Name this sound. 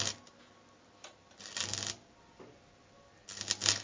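arc welder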